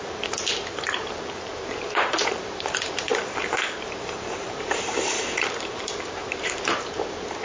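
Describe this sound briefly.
Close-miked chewing of raw honeycomb: irregular wet, sticky mouth clicks and smacks as the wax comb is bitten and worked, with a few much louder clicks among them.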